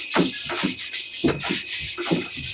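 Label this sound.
scrubbing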